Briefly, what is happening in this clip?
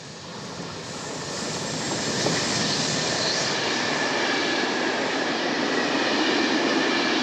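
Freight train behind an E494 electric locomotive, with empty flat wagons, coming through the station.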